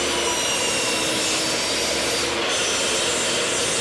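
Metabo sliding miter saw running and cutting half-depth lap-joint notches into a taped stack of thin plywood strips, held at depth by the saw's depth stop. A high whine sits over a loud rasp, and the sound dips briefly about two-thirds of the way through before going on.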